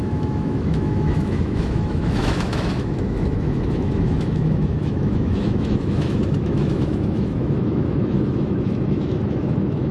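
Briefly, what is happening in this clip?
Airliner cabin noise during a night landing.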